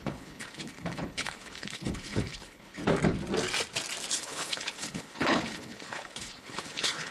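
Irregular metallic clanks, knocks and scrapes as stabilization struts are set against a car lying on its side, heard from inside the car.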